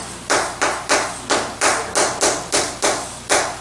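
Chalk on a chalkboard writing out a word: about ten sharp taps, roughly three a second, one at the start of each stroke.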